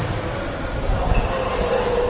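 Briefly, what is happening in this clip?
Badminton play in a large, echoing sports hall.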